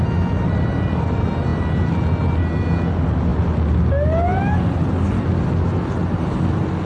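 Emergency vehicle siren rising in pitch once, briefly, about four seconds in, over a steady, dense rumbling noise.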